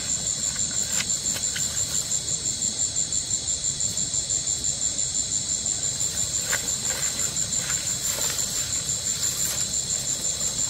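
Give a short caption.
A chorus of night insects keeps up a steady, high, evenly pulsing trill.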